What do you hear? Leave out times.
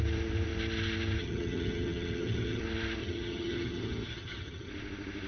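Motorcycle engine running under way, heard from the rider's camera.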